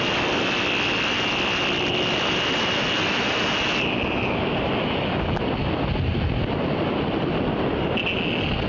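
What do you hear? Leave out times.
Small motorcycle engines running at road speed under heavy wind noise on the microphone, one steady loud rush with a high engine whine.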